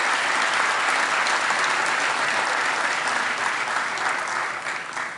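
Large audience applauding steadily, the clapping dying away near the end.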